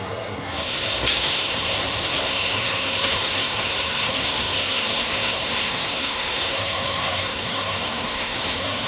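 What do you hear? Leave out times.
A couple of clicks.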